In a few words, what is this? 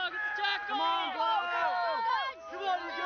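whistle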